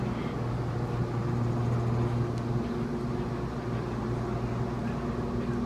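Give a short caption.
Steady mechanical hum of a gondola lift's terminal machinery as the haul rope runs over the bullwheel and sheaves, with a low drone and a few held tones that fade in and out.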